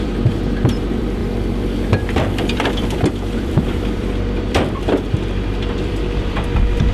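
Backhoe loader's engine running steadily while it hoists an overturned off-road racing buggy on a chain, with irregular sharp knocks and clanks throughout.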